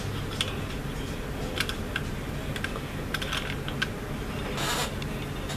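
Scattered light clicks and taps of a plastic model aircraft being handled, with a short rustle about four and a half seconds in.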